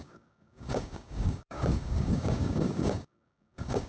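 A knife chopping food on a cutting board: about eight sharp strokes, irregularly spaced, broken by two short silent gaps.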